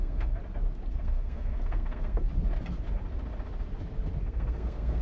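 Steady low rumble of a sailing yacht's hull moving through the sea, heard inside the cabin, with scattered light clicks and knocks. The rumble cuts off just before the end.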